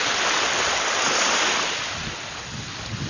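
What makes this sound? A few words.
wind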